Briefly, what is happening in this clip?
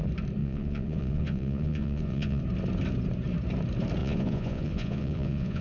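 4x4 engine running steadily as the vehicle drives off-road on a rough, stony gravel track, with frequent short knocks and clatter from the rough surface.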